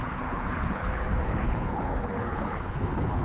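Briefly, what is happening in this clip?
Steady low rumble of a running motor with wind on the microphone and a faint hum running through it.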